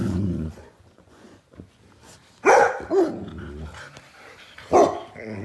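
Golden retrievers vocalizing excitedly: a low grumble at the start, then two sharp barks about two seconds apart, then a wavering, whining howl near the end.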